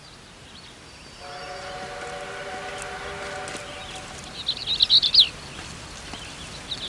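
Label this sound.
birds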